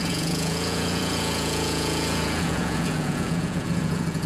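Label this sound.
riding mower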